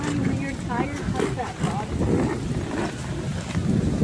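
Hard plastic wheels of a Step2 ride-on push car rolling over a concrete sidewalk, a continuous low clatter of small knocks. A brief high voice sounds in the first second.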